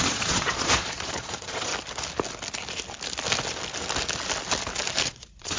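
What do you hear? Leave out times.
Clear plastic packaging crinkling as it is handled: the small bags of diamond-painting drills and the sheet in its plastic sleeve.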